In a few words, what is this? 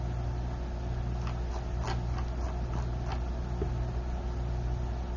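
computer mouse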